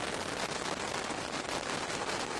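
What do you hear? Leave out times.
Racing car's engine at high revs heard onboard, mixed with heavy wind rush on the microphone.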